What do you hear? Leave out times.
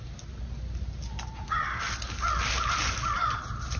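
Crow cawing faintly.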